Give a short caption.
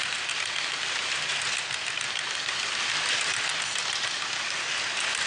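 HO scale model freight cars rolling past close by on the track: a steady rolling noise of the wheels, full of rapid small clicks.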